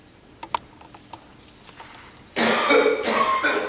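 A person coughing hard: a loud, rough fit that breaks out suddenly about two and a half seconds in and lasts just over a second, in two bursts. Before it, a few faint small clicks.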